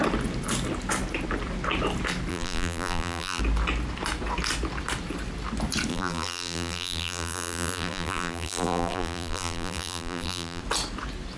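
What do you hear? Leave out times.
Close-miked chewing and biting of braised meat: a steady run of irregular wet mouth clicks and smacks, with a few louder bites along the way.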